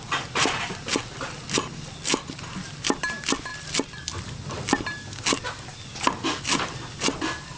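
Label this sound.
cleaver chopping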